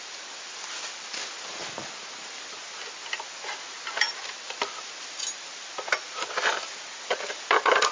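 Hands working at a marten trap on a box mounted on a tree: scattered small clicks and knocks, building near the end to a quick run of knocks with one sharp click.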